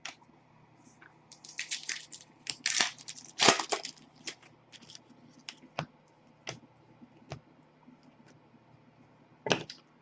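Trading cards being handled and flipped through on a desk: a run of quick clicks and slaps about two to four seconds in, then single sharp clicks every second or so as cards are set down.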